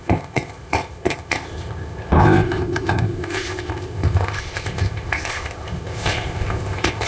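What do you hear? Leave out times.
Wooden spoon scraping, clicking and tapping against a glass measuring jug while stirring a thick chili-paste sauce.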